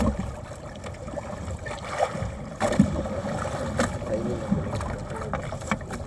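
Wind and sea water around a small outrigger fishing boat while a gill net is hauled in over the side by hand, with a few short knocks about halfway through and near the end.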